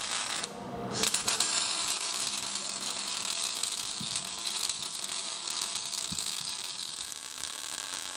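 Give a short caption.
MIG welder arc crackling steadily as it lays weld on steel.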